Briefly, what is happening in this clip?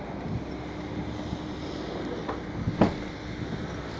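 Steady road and engine noise heard from inside a car driving slowly.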